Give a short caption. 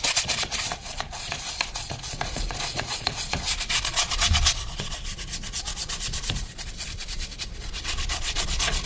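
Toothbrush bristles scrubbing the wet plastic casing of a TV remote control, a fast scratchy back-and-forth that stops briefly a few times.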